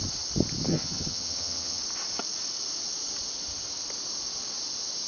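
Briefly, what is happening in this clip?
Steady high-pitched drone of insects in the surrounding vegetation.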